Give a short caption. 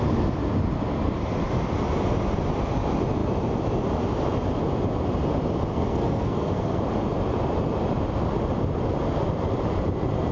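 Steady rumble of a Kawasaki Ninja 300's parallel-twin engine and wind noise while the motorcycle cruises through a road tunnel, the sound echoing off the tunnel walls.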